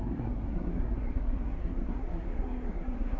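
Steady low hum and rush inside the cab of a parked 2024 Toyota Tundra, with a faint constant tone under it.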